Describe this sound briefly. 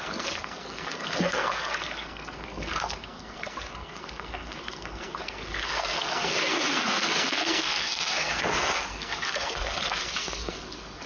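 Mud and leaf debris being scraped out of a concrete irrigation channel with a long-handled tool, with a trickle of water in the channel.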